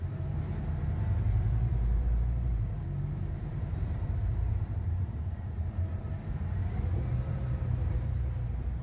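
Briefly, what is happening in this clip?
Inside a moving bus: steady low engine and road rumble, with a whine that rises and falls as the bus speeds up and slows down.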